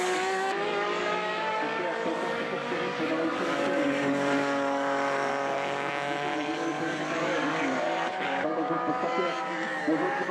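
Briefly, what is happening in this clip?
GT race car engines at full throttle, in a series of short shots.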